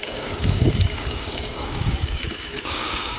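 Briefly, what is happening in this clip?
Forest ambience: a steady high-pitched insect drone over a constant hiss.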